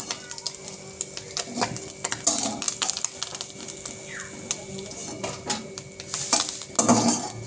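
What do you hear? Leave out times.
Metal spatula scraping and clinking against a metal kadai in irregular strokes as fried small fish are lifted out of the oil onto a plate.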